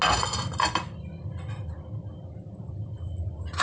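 A loud clatter of kitchen ware just after the start, two lighter knocks about a second in, then a faint low hum, with another knock near the end.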